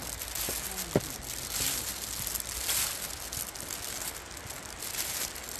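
Footsteps crunching and rustling through leaf and cedar-needle litter on a forest floor, with one sharp click about half a second in.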